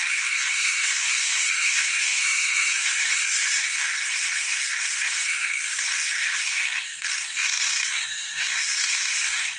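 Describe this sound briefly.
Small handheld electric motor tool buzzing with a rattle, its bit working against metal; it stops and starts again several times.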